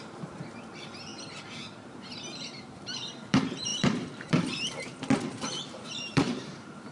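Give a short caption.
Birds chirping.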